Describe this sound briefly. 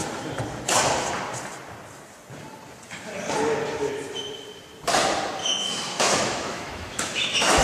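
Badminton doubles play in a sports hall: sharp racket strikes and thuds of feet on the wooden floor, each ringing in the hall's echo, with a couple of brief shoe squeaks and short spoken calls between players.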